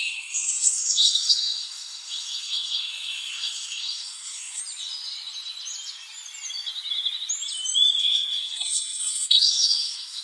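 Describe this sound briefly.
Birds calling.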